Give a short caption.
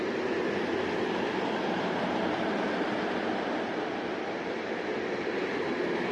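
Freight train of tank wagons rolling past on the rails.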